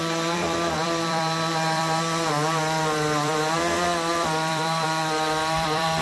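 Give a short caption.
Pinkway 63cc two-stroke chainsaw revving up and cutting through a log at full throttle, its engine note steady under load.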